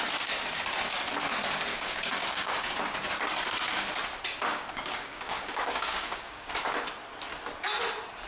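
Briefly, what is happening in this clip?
A robin beating its wings against a window pane, trapped inside.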